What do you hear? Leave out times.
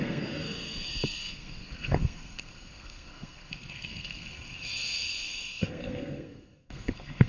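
Scuba regulator breathing underwater: two breaths, each a hissing draw through the regulator and a low bubbling rush of exhaled air.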